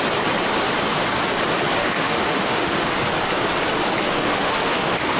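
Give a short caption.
Waterfall rushing with a loud, steady roar of falling water.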